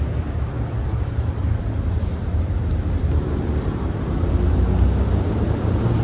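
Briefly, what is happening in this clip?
Steady low rumble of road traffic.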